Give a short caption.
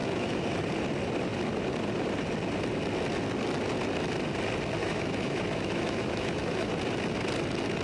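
Motor vehicle cruising at a steady speed: constant engine and wind-and-road noise, with no change in pace.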